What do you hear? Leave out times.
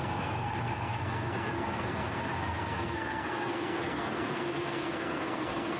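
Lead units of a BNSF intermodal train, GE ES44C4 diesel-electric locomotives, running steadily as they pass.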